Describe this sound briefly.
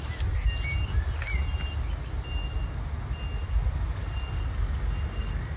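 A lorry's reversing alarm beeping.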